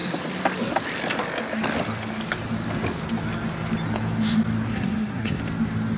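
Bicycles in a race going by, with scattered light clicks and ticks over a steady low mechanical hum.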